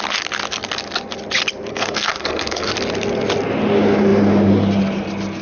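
Foil trading-card pack wrappers crinkling and crackling as packs are handled and opened, a dense run of crackles for about three and a half seconds. Then a louder steady low hum with rubbing noise for a second or two.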